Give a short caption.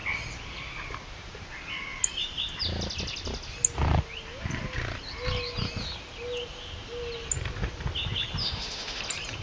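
Mixed morning birdsong: several songbirds chirping and trilling over one another.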